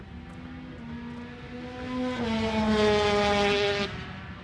Unnamed Road, Derby, UK - British Motorcycle Grand Prix 2004 ... 125 free practice ...
British Motorcycle Grand Prix 2004 ... 125 free practice ... one point stereo mic to minidisk ... date correct ... time optional ...
23 July, 09:00